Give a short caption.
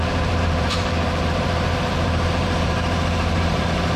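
Komatsu PC210LC-11 excavator's diesel engine running at a steady speed while the boom and arm are worked.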